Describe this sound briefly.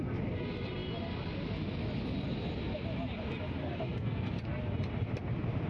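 Busy street ambience: steady traffic noise with several short vehicle horn toots and background voices.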